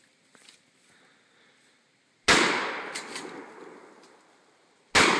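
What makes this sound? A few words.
shotgun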